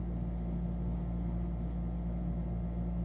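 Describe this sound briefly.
Steady low hum of a window air conditioner running.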